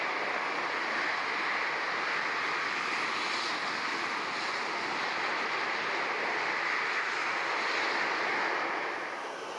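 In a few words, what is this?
jet engine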